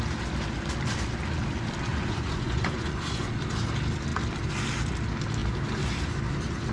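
Steady low rumbling hum of a kitchen fan, with a few light clicks and scrapes of a ladle stirring tofu and sauce in a pan.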